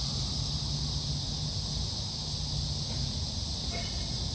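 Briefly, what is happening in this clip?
Steady high-pitched chorus of insects, over a low rumble.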